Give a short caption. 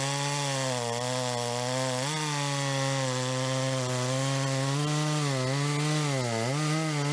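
Muffler-modded Jonsered 920 big-bore two-stroke chainsaw cutting through a log at full throttle. The engine note keeps sagging under load and picking back up.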